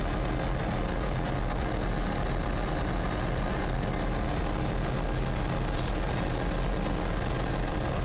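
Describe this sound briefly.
Steady, loud cockpit noise of a Boeing 777 flight simulator: a constant rush with a low rumble, the simulated engine and airflow sound of the airliner in flight, with a thin high whine running over it.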